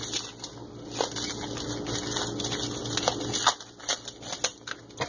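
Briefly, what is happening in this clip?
Plastic bagging and packing tape crinkling and crackling as hands pick at a small taped package, in a run of quick, irregular crackles.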